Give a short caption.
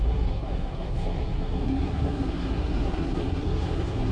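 Mercedes-Benz Citaro C2 LE city bus with a Voith automatic gearbox, heard from inside while driving.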